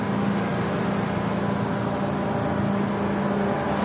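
Steady drone of the E-8C Joint STARS aircraft's jet engines running on the ramp, with a constant low hum under a wide rushing noise.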